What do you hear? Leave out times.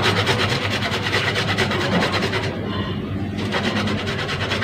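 Fresh ginger root grated on a flat metal grater resting on a wooden cutting board: a steady rasping scrape of rapid strokes.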